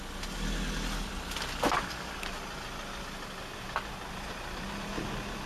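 A low, steady engine hum, with two sharp clicks about two seconds apart; the first is louder.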